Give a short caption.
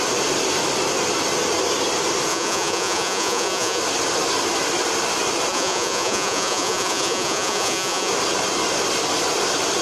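Hair dryer running steadily, an even rush of air noise.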